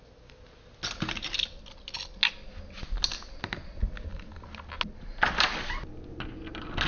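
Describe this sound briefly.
Small hard objects clinking and jingling as they are picked up and handled off a counter.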